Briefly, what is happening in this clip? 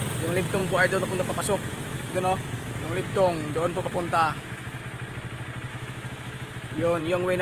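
Motorcycle engine idling steadily, with voices talking over it now and then.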